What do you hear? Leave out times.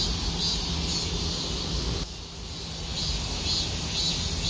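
Outdoor background of insects chirping in a fast, steady pulsing rhythm, high-pitched, over a faint steady low hum.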